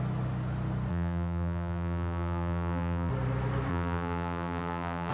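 Ferrari 458 Speciale's naturally aspirated V8 idling with a steady low hum, growing a little louder near the end.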